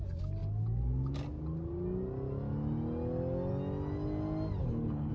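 2013 Audi S4 B8.5's supercharged 3.0 TFSI V6 accelerating hard, breathing through a freshly fitted carbon-fibre cold air intake: the revs climb steadily with a high supercharger whine rising with them, then drop sharply at an upshift near the end.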